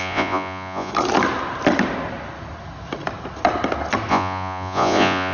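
Plastic sport-stacking cups clacking against each other and the wooden floor as they are up-stacked into a pyramid and down-stacked again, in several quick flurries of sharp clacks with short pauses between.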